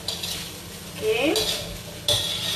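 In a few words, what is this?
stir-frying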